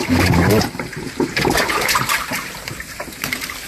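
Hands splashing and sloshing in shallow muddy water: a run of short, irregular splashes and drips.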